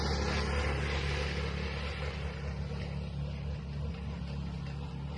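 An engine running steadily with a low hum, with a hiss over it that fades during the first couple of seconds.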